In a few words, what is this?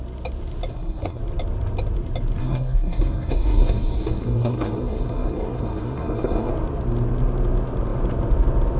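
turn signal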